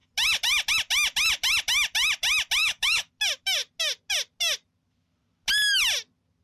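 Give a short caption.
White-browed crake calls used as a lure.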